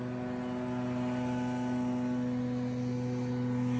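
Gas backpack leaf blower running steadily, its engine holding one even pitch under a rush of air as it blows leaves and sticks across wet grass. It gets slightly louder toward the end.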